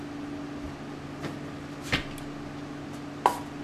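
Steady low hum, with two short sharp knocks in the second half, a little over a second apart, the second one louder.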